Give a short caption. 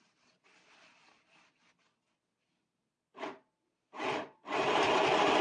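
Compact electric sewing machine (FHSM-505B) sewing through denim: two short blips of the motor.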